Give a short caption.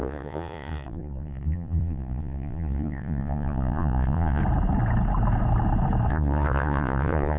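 Scuba diver's regulator breathing heard underwater.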